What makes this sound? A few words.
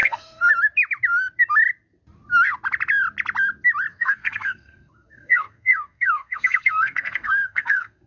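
songbird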